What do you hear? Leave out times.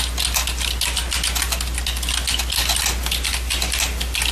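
Typing on a computer keyboard: a quick, irregular run of key clicks.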